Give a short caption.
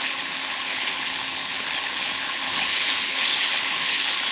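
Parboiled green peas and diced carrots frying in a pan with a little oil.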